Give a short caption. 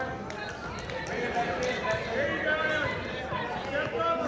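Voices calling out over a wrestling bout in a gym hall.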